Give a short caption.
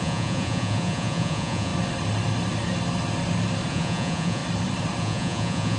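Air compressor running steadily, a constant low hum.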